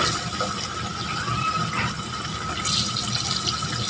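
Egg tofu slices shallow-frying in hot oil in a pan: a steady sizzle, with a couple of light taps of utensils.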